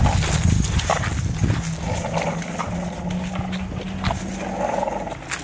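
American Bully dogs growling low as they bite and tug on a springpole rope, with scuffling paws and the rope jerking.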